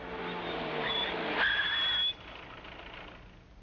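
A car driving up and slowing, its engine note falling, with a high brake squeal over the last moments before the sound cuts off a little over two seconds in. A fainter steady hum follows.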